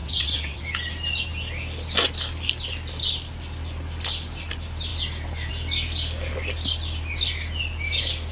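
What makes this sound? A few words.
birds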